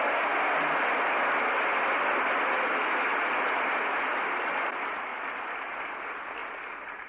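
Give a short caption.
Large audience applauding.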